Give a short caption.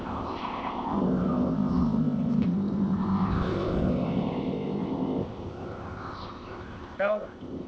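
Motor traffic passing a moving bicycle on a highway.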